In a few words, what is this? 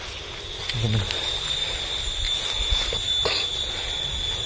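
voice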